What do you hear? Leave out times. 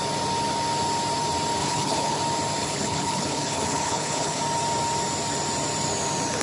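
DC TIG welding arc at about 150 amps, run without filler on a thick stainless steel plate.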